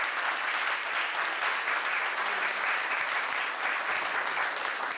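A roomful of people applauding steadily, the clapping dying away near the end.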